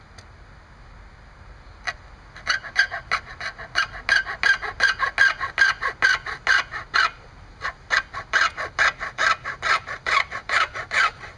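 Hacksaw cutting through the plastic mounting tab of a small-engine gas tank, with quick back-and-forth strokes of about four a second. It starts about one and a half seconds in and pauses briefly twice.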